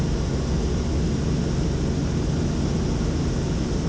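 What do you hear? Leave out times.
Helicopter in flight heard from inside the cabin: a loud, steady drone of engine and rotor that holds unchanged throughout.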